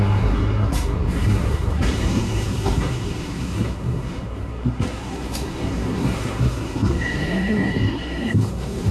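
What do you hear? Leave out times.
Engine and road noise inside a moving London double-decker bus.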